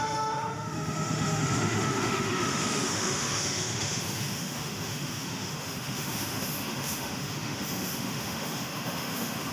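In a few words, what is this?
freight train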